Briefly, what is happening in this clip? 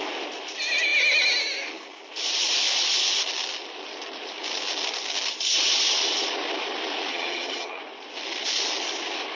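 Horses neighing over a dense, continuous battle din.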